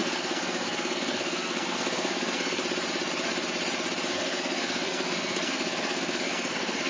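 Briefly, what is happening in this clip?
Homemade table saw with a large circular blade spinning without cutting, its drive engine running at a steady speed.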